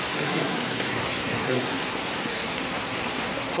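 Steady outdoor background hiss, with faint voices in the distance. A man's voice cuts in briefly near the end.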